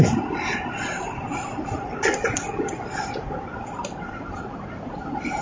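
A man's short laugh at the start, then faint scattered clicks and taps of footsteps on a rocky mountain trail, over a faint steady background hum.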